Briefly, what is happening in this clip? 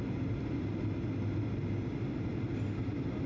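Steady, loud cabin noise of a Boeing 737-800 on approach, heard from a window seat beside the wing: the CFM56-7B engine's drone with a deep hum under the rush of air.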